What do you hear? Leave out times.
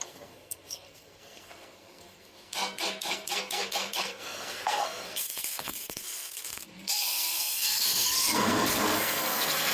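Metalworking on steel rod and sheet in a string of short cuts.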